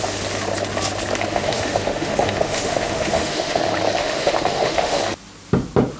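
Liquid boiling: a steady bubbling rush with many small crackles and a low hum, cutting off suddenly about five seconds in. Two low thumps follow near the end.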